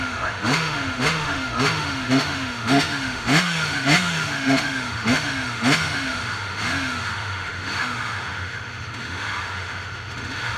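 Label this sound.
motorcycle engine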